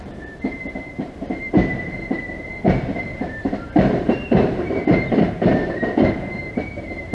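Marching flute band: flutes playing a high tune over sharp drum beats, which come about three a second from about three and a half seconds in.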